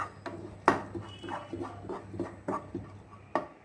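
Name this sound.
spatula in pan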